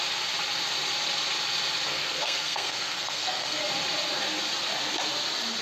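Ground spice-and-onion masala frying in oil in a metal kadhai, a steady sizzle with a few short sharp clicks.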